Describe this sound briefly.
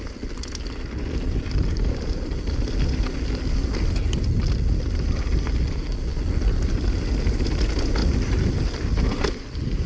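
Mountain bike descending a rocky downhill trail: tyres rumbling and crunching over stones, with frequent knocks and rattles from the bike, and wind on the camera's microphone.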